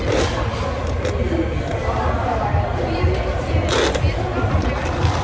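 Café room noise: faint background voices over a steady low hum, with one short sharp noise about three and a half seconds in.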